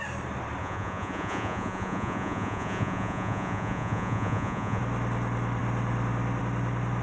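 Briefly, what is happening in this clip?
Diesel engine of a Volvo WX front-loader garbage truck running while its Labrie Optimizer hydraulics work the A-frame arms, the engine note shifting a few times.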